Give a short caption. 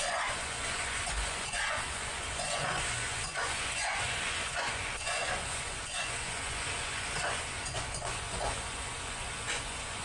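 Stir-fry of bell peppers, black fungus and sliced pork sizzling steadily in a steel wok.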